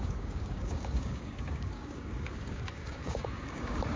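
Low, jittery rumble and rattle of a small vehicle being ridden along an uneven sidewalk, the ride shaking over the paving, with a sharp knock a little after three seconds in.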